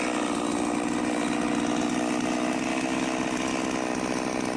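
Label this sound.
chainsaw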